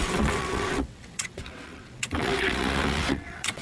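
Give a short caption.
A series of sharp clicks.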